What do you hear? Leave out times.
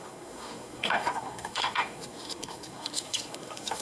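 Cordless impact wrench running in short bursts, driving in the bolts that fasten a new radiator fan blade to its fan clutch.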